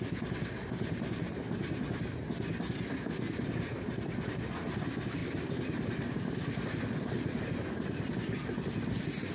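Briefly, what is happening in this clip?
Heavy freight train of open-top gondola wagons rolling past close by: a steady loud rumble of steel wheels on rails with a running clickety-clack of wheelsets over the rail joints.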